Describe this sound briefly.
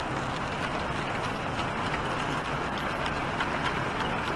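00 gauge model goods wagons rolling past on the track: a faint steady rattle of small wheels on the rails.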